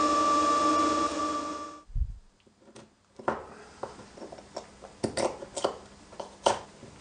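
Milling machine running with a steady whine and hum while a drill bit bores into a metal block, cutting off suddenly about one and a half seconds in. After a low thump, a series of light metallic clicks and taps as a metal rod is slid into the machined block.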